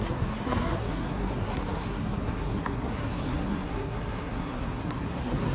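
Choppy sea water sloshing and washing around a kayak, with wind buffeting the microphone. It is a steady, even rush, with a few faint ticks.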